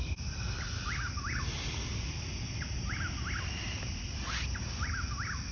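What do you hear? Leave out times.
Woodland ambience: a steady high-pitched drone of insects.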